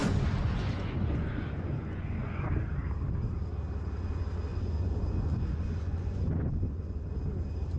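A tank's main gun fires once, a sharp blast about a quarter second in that dies away over a couple of seconds, over a steady low engine drone.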